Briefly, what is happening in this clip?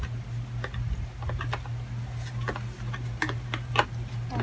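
Plastic spoon clicking and scraping against a clear plastic tub as slime is stirred, in small irregular clicks, over a steady low hum.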